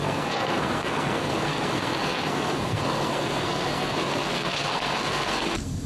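Volkswagen Touareg crawling over a loose gravel off-road track: tyres crunching on gravel over a low engine note, with a few sharp stone clicks. About six seconds in the sound cuts abruptly to a quieter in-cabin engine drone with a steady hum.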